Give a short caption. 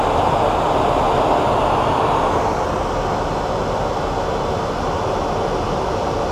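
Lathe running steadily with a resin and aluminum-honeycomb pen blank spinning between centers.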